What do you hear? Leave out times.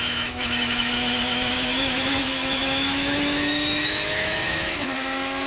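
Porsche race car engine heard from inside the cockpit, accelerating hard through the gears, its pitch climbing and dropping at each of several upshifts.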